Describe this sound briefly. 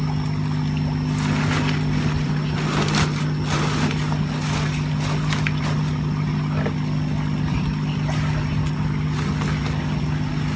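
Air pump humming steadily while its air stone bubbles a koi tub, with water splashing and sloshing at times.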